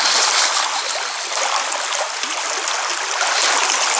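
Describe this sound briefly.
Fast river current rushing steadily.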